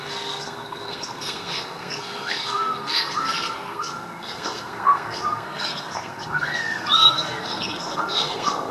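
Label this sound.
bird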